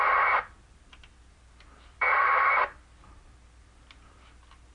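Two short bursts of 1200-baud AFSK packet radio data from a VHF radio's speaker, each a harsh warbling screech about half a second long, one at the start and one about two seconds in: packets being received over the ISS digipeater. A few faint clicks follow.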